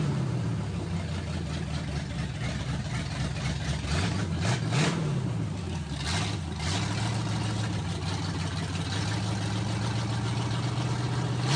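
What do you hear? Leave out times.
Ford 302 small-block V8 running on an engine run stand with no exhaust fitted. It holds a steady idle, broken by several brief throttle blips that push the revs up and let them fall back.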